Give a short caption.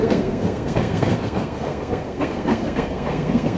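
Rail noise from a moving train heard at an open coach door: wheels clattering over rail joints amid the rush of another train passing close by on the next track.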